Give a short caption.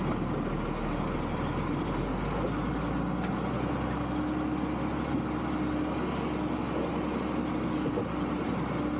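John Deere 3650 tractor's six-cylinder diesel engine running steadily while towing a tipping trailer with its body raised to empty a load.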